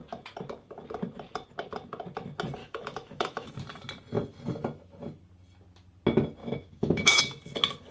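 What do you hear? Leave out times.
Small metal hardware clinking and rattling on a square metal tube as bolts, washers and nuts are fitted and tightened with a nut driver and spanner.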